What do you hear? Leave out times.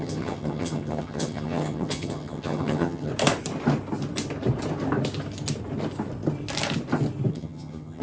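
Mahjong tiles clicking and clacking on the table as they are drawn, discarded and shuffled into place, in irregular sharp knocks over a steady low hum.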